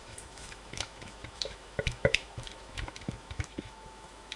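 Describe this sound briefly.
Metal spoon scraping and clinking against a stainless steel mixing bowl while stirring a sticky chocolate and nut mixture.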